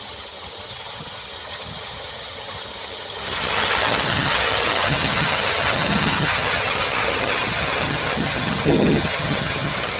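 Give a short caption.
Waterfall rushing steadily, a strong flow of water pouring over a wall.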